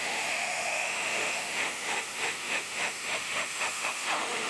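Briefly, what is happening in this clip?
Pressure washer jet hissing steadily as it blasts water against a car's body panels, rocker sill and wheel. At times the hiss flutters rapidly as the jet sweeps across the surfaces.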